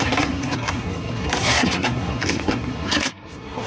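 1990 Ford F350 pickup engine idling, heard from inside the cab, with several sharp clicks as buttons on the dash stereo are pressed. The sound briefly drops about three seconds in.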